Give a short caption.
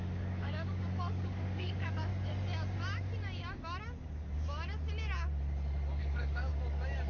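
Scania 113H truck's six-cylinder diesel engine droning steadily inside the cab while cruising on the highway.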